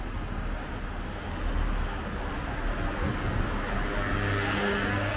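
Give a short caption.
Street traffic: a steady low rumble.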